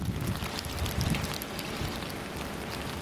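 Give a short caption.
Heavy rain falling steadily, with many sharp ticks of drops striking close by.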